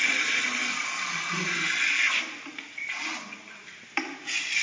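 Water pouring into a fountain basin as it is filled, a steady rush that stops about two seconds in. A knock follows, then a short rush of water near the end.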